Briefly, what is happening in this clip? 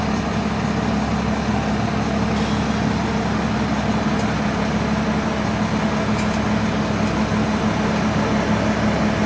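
An engine idling steadily.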